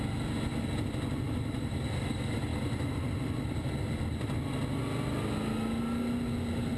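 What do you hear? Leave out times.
Engine of a winged open-wheel race car at racing speed, heard from on board: a loud, continuous drone whose pitch climbs several times as it accelerates out of the turns.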